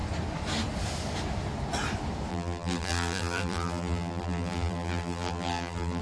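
Steady low rumble of a moving intercity coach heard from inside the cabin at the front, with scattered rattles and clicks from the bus's interior. A brief louder sound comes near the end.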